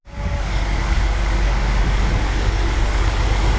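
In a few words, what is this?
vehicle engine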